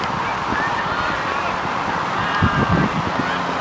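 Distant shouting from youth rugby players calling out during a ruck, heard as faint wavering cries over a steady rush of wind noise.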